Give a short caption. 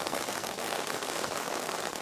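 Star mine fireworks volley.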